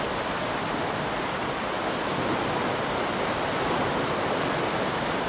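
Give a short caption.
The Ergolz river in flood, its high water rushing steadily.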